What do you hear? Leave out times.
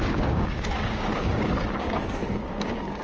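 Mountain bike being ridden over a rough trail: tyres rolling on uneven ground, with frequent knocks and rattles from the bike.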